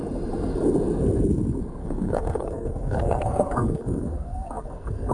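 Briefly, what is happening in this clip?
Underwater noise picked up by a submerged GoPro.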